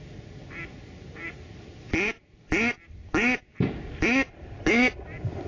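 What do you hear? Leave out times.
Duck quacking.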